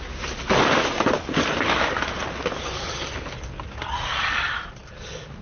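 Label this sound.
leaf rustling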